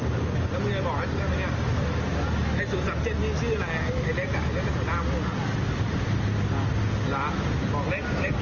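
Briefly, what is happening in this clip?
Steady roadside traffic noise, a continuous low rumble of passing vehicles, with indistinct voices talking over it.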